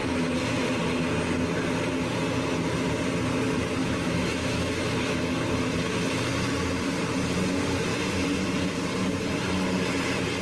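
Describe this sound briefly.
Twin turboprop engines of a CASA C-295 military transport running at taxi power: a steady propeller drone with an even hiss on top.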